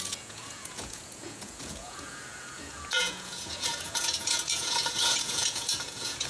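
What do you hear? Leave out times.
A metal fire tool scraping and clinking through campfire coals.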